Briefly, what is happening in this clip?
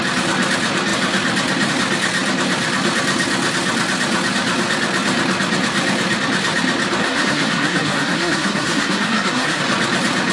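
Homemade propolis-screen beating machine running steadily: a 1 hp electric motor belt-drives a metal drum fitted with four rows of cut tyre rubber that beats the propolis off a plastic screen held in it.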